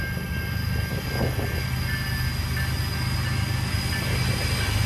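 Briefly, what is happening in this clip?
Freight train wheels squealing on a sharp curve in several high, steady tones, over the low rumble of diesel locomotives that grows louder as they come close.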